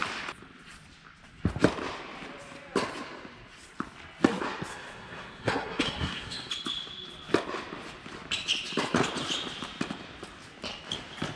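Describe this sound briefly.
Tennis ball struck by rackets and bouncing on an indoor hard court during a rally, with sneakers squeaking briefly several times.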